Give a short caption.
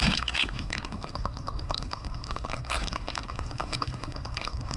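Crunching, scraping clicks of hands and a live mud crab's shell and claws on gravelly mangrove mud as the claws are tied.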